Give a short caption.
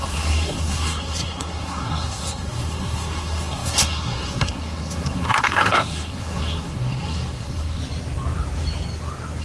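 Paper cards and leaflets being handled and laid on a wooden table.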